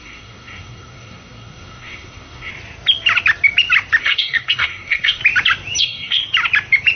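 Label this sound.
bulbul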